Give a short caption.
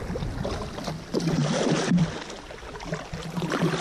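Canoe moving across open water under paddle.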